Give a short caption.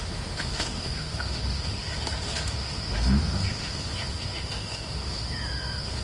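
Low, pitched animal calls at irregular intervals, some in runs of several, over a steady high whine and a few faint chirps.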